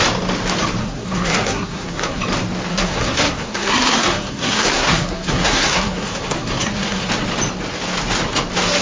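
Funicular cable car running on its rails, heard from inside the car: the wheels clatter and knock irregularly over a steady low hum.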